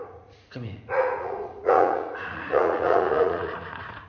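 Poodle giving a run of drawn-out, howling barks, about four in a row, the last one the longest.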